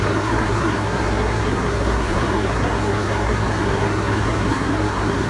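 Steady low hum and even hiss of a tower fan running.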